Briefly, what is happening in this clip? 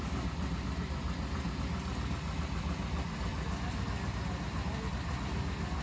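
Supercharged 598-cubic-inch V8 idling steadily, with no revving.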